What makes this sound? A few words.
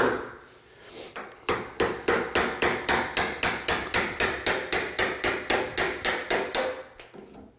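hammer and chisel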